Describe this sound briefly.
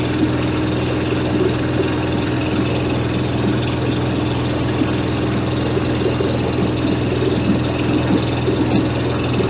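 Small stationary diesel engine running steadily at an even speed, driving a corn husker-sheller.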